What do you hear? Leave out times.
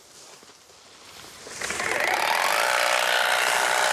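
Battery-powered electric tea harvesting machine running as it shears tea shoots, in three long spells with short stops between them.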